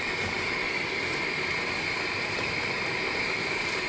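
Steady whirring of a small motor with a constant high whine, running without a break.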